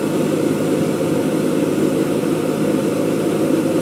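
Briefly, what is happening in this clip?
A steady low machine hum with no change in it.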